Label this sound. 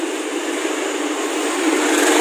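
train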